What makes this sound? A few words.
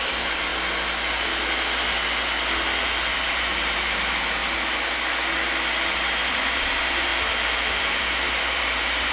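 orbital sander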